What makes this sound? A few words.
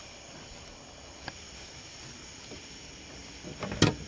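landing net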